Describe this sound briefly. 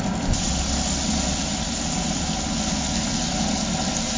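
T-bone steak sizzling in foaming butter in a cast-iron grill pan, over a low rumble.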